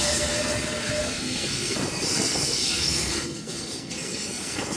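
Sydney Trains H-set (OSCAR) electric multiple unit pulling out and rolling past at close range, its wheels rumbling on the rails. A steady whine fades out about a second in.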